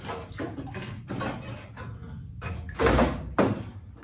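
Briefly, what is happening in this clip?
Rubber lower radiator hose being twisted and worked off its neck by gloved hands, with scraping and rustling and repeated knocks of tools and metal parts.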